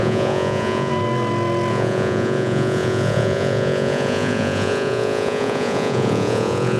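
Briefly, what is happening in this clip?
Mud truck engines running at full throttle, revving up and down as the trucks plow through a mud pit.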